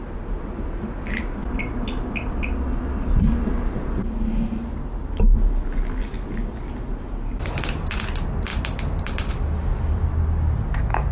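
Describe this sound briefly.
Hot water poured from a gooseneck kettle into a ceramic pour-over coffee dripper.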